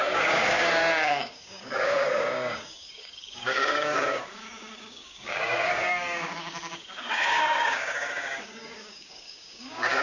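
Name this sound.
sheep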